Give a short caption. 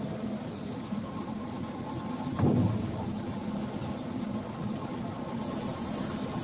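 Paper-roll rewinding machine running with a steady mechanical hum and a constant low drone.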